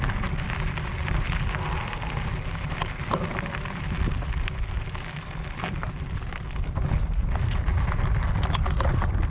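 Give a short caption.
Wind buffeting the microphone with a steady low rumble, over e-mountain bike tyres crunching along a gravel track, with scattered sharp clicks and rattles from stones and the bike.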